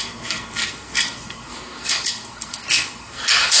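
Phillips screwdriver backing small screws out of a pellet-stove auger gear motor's magnet housing: a series of light, irregular metal clicks a few times a second, with a couple of louder clicks near the end.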